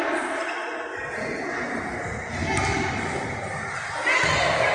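Dull thuds of a handball and players' feet on a wooden sports-hall floor, under echoing children's voices.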